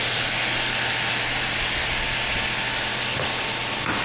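Diced pears and shallots sizzling steadily as they sauté in a saucepan on a gas burner. A light tap comes about three seconds in and a sharper knock just before the end.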